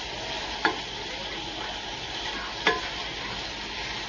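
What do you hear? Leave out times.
Chicken pieces searing in butter in a nonstick frying pan: a steady sizzle.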